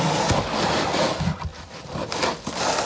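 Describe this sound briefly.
Cardboard and plastic model-train packaging being handled: light scraping and rustling as a boxed locomotive's sleeve and tray are slid apart, with a couple of louder rustles and faint knocks.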